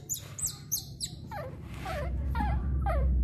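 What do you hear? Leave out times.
A newborn baby macaque crying.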